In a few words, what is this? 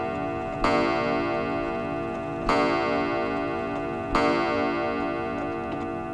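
clock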